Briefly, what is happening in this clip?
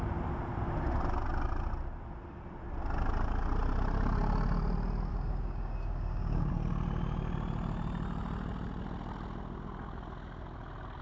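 Class 37 diesel-electric locomotive's English Electric V12 engine running under power as the locomotive approaches and passes close by with its train.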